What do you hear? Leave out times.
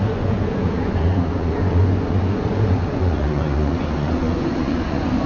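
A motor vehicle's engine running close by, a steady low hum over street noise.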